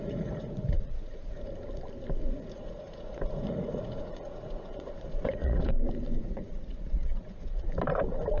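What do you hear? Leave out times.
Underwater sound through an action camera's waterproof housing during a spearfishing dive.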